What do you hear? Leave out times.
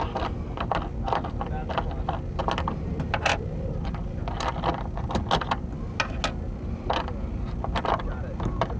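Irregular metallic clicks and clinks as ring terminals, nuts and a socket wrench are worked onto the studs of a bus bar, fastening a battery cable. A faint steady hum runs underneath.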